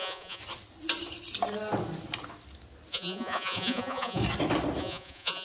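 A spoon stirring and scraping through a pan of plum pickle cooking with jaggery, with a few sharp clinks against the pan.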